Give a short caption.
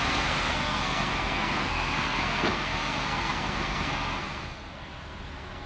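Emergency vehicles driving along a motorway, with steady engine and tyre noise.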